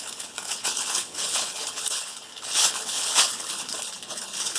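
Small plastic bags of diamond-painting drills crinkling and rustling as they are handled and laid down, in irregular crackles that are loudest around the middle.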